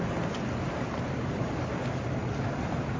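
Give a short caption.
Yamaha outboard motors on center-console boats running at low, no-wake speed through a channel.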